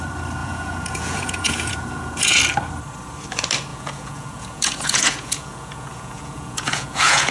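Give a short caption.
Hard plastic pieces of a Matchbox Fire Station Cliff Hanger playset being handled and fitted together: irregular clicks, clacks and snaps, some sharp.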